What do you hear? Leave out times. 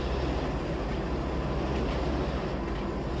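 Running noise heard from inside a Gornergrat Bahn electric rack-railway railcar climbing uphill: a steady loud rumble with a thin steady high tone in it, and now and then a faint brief high squeal.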